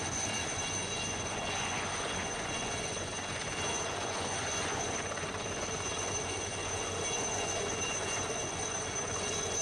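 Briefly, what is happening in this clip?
Alouette III helicopter's Artouste turboshaft engine and main rotor running at take-off power as it lifts off and hovers.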